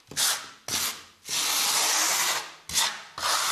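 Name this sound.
plastering trowel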